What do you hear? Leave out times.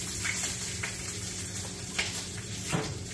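Bacon sizzling in a frying pan, a steady hiss, with a few light clicks of a fork against the pan over a steady low hum.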